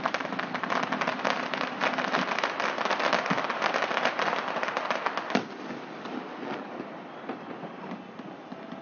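Fireworks display: a dense, rapid crackle of many small bursts, then a single sharper bang just before the middle, the loudest moment, after which it thins to scattered pops.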